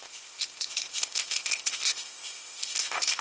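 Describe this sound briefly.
Rapid, irregular clicks and ticks of a hand driver and small metal parts as the screws of a one-piece scope mount's rings are adjusted, played back sped up, with short gaps between bursts.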